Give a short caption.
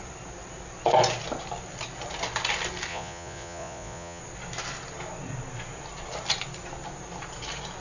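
Cabbage leaves being dropped and pressed by hand into an aluminium pot: scattered light rustles and knocks.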